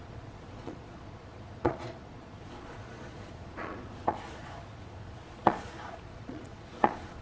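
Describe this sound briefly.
Chef's knife dicing ripe mango into small cubes, the blade knocking on a plastic cutting board with each cut.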